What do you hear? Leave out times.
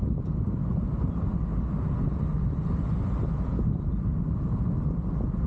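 Wind buffeting a microphone outside a moving car, over the car's steady road and engine noise: a continuous low rumble.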